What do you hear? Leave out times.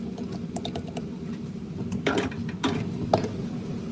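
Eggs being beaten with chopsticks in a bowl.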